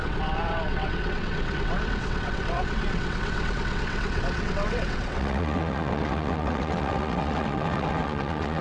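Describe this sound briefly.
A farm vehicle's engine running steadily as it drives along with a spin spreader.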